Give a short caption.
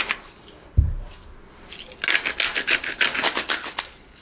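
Hand-twisted spice grinders clicking rapidly as they grind seasoning onto raw beef, in two spells.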